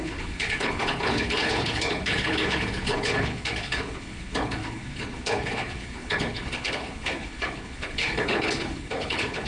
rain cascading off splash-boards at the back of third floor flat, recorded from open window